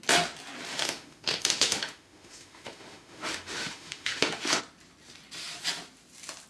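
Packing tape on a cardboard box being slit with a knife, then the cardboard flaps pulled open: a series of short scraping, rustling noises.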